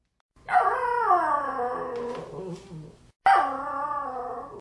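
Shetland sheepdog giving a vocal yawn: two drawn-out, howling whines, each starting high and sliding down in pitch, the first about three seconds long and the second shorter.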